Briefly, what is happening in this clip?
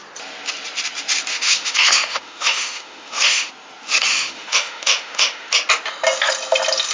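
Kitchen vegetable prep: a hand vegetable peeler scraping strips off a squash in many short strokes, amid clicks and knocks of produce and utensils being handled.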